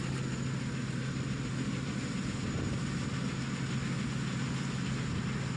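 An engine running steadily: an even low hum over a constant noisy hiss.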